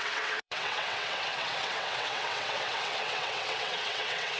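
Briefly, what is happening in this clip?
O-gauge model trains running on Lionel Fastrack three-rail track: a steady rattling clatter of wheels on the track and the locomotives' geared motors.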